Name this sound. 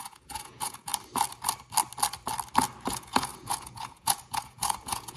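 screwdriver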